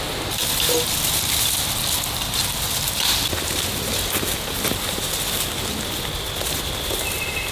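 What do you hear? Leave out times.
Rustling and sharp snaps of fern fronds being broken off and handled, a few separate cracks over a steady outdoor background.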